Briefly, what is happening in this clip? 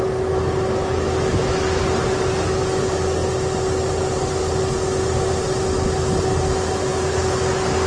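Vermeer 16-ton horizontal directional drilling rig running steadily while drilling, its engine and hydraulics giving a constant pitched hum over a rough mechanical noise.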